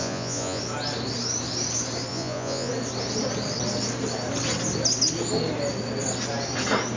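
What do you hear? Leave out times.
Many birds calling at once, a dense run of quick high chirps and twitters, over a low steady hum.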